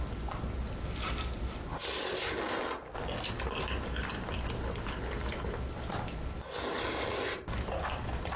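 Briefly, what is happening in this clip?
Close-miked eating sounds: bibim noodles slurped in about six short bursts, with chewing and metal chopsticks clicking against the bowls in between.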